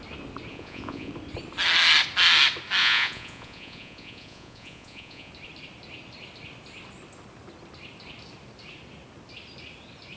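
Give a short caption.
Eurasian jays giving harsh screeching calls.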